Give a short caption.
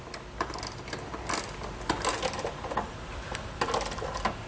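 Ratchet with a 13 mm socket clicking in short irregular runs while tightening the bolts of a nerf-bar mounting bracket to the truck, with light metal clinks of the tool on the bolt.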